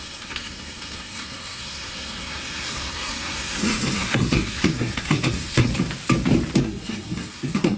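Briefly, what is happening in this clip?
Chopped green onions sizzling in hot oil in a carbon-steel wok, the sizzle building steadily.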